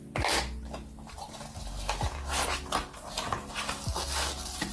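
Crinkling and rustling of a small cardboard product box and its packaging being opened by hand, with one sharp, loud crackle about half a second in.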